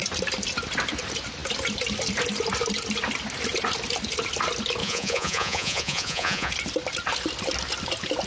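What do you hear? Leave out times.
Small fire of dry sticks and twigs crackling and popping, with many short sharp snaps. Water is poured from a plastic jerrycan into a kettle at one point.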